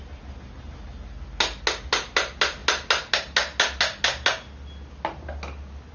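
Hammer striking the metal cover of a ceiling fan motor: a quick run of about a dozen even blows, roughly four a second, then two more single blows, knocking the cover loose to open the motor.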